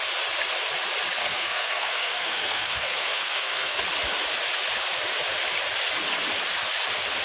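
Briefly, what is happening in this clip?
Small waterfall splashing into a rock pool.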